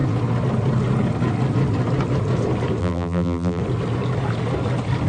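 Boat's engine running steadily, a constant low hum.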